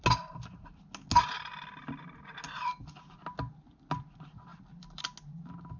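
Hands handling a metal Pokémon TCG Ultra Ball tin to open it: irregular clicks and taps of the thin metal shell, with a brief scraping rustle about a second in.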